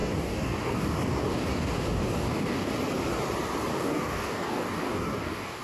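Ocean surf breaking and washing up a sand beach, with wind buffeting the microphone; the sound eases off a little near the end.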